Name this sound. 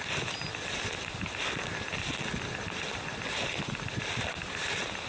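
footsteps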